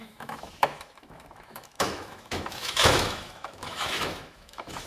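Plastic interior trim panel on a Tesla Model S P90D liftgate being pulled off by hand: a sharp click about a second in, then two longer noisy bursts of plastic rattling and scraping around two and three seconds in.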